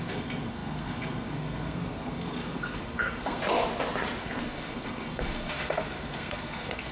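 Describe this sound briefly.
Scattered light clicks and taps of small objects and a wallet being handled on a kitchen counter.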